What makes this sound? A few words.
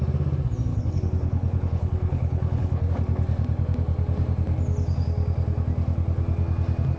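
motorcycle engine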